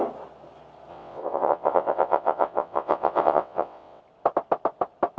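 Kitchen knife chopping bitter melon (ampalaya) on a plastic cutting board, as quick, even knocks of the blade against the board. There are two fast runs of chops at about eight a second, with a short pause around four seconds in.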